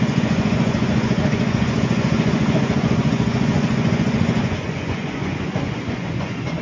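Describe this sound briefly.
Homemade carpet spin dryer built from a used plastic barrel, its motor running steadily with a low hum and a broad rushing noise as the drum spins a wet carpet.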